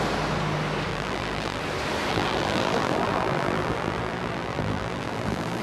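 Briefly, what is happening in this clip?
City buses and traffic passing on a wet avenue: tyres hissing on the soaked road in repeated swells as each vehicle goes by, under the low hum of bus engines.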